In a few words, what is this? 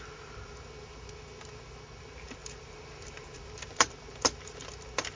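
wiring harness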